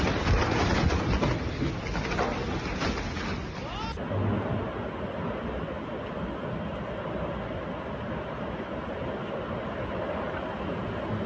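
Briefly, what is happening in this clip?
Tornado-force wind and heavy rain battering a phone microphone: a loud, rough rush of noise with scattered knocks of flying debris.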